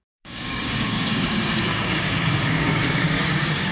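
ATR 72-500 turboprop airliner flying overhead, its two Pratt & Whitney PW127 turboprop engines giving a steady drone with a strong low hum. It begins after about half a second of silence.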